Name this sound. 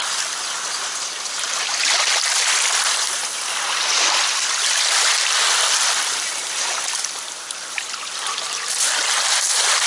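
waves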